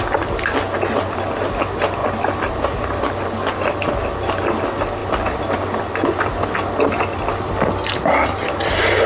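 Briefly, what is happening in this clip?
Close-miked chewing and biting of spicy meatball soup with beef rib and fried tofu, with wet mouth sounds and the clicks of a wooden fork and spoon on a ceramic plate.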